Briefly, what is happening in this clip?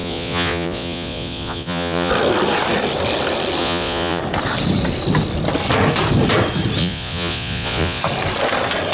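BMX bikes riding on concrete: tyres rolling, the freewheel hub clicking, and sudden knocks and clatters of landings and grinds, in several short clips cut one after another.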